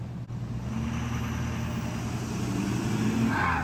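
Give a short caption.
Ford F-450's 6.7-litre Power Stroke V8 diesel running with a steady low drone.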